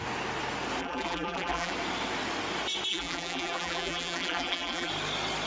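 A large truck's engine running, with road noise, in a steady wash of sound that breaks off briefly about three seconds in.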